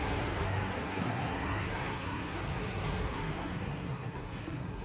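Steady background hiss and rumble with faint light clicks of a small metal tool prying at the retaining pin of a cordless drill's plastic gearbox housing, two of them about four and a half seconds in.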